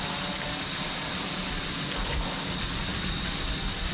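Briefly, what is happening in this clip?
Crickets trilling steadily over a low rumble on the microphone.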